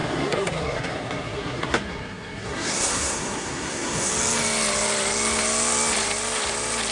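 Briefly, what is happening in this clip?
Riding lawn mower engine running as the mower drives off over rough ground.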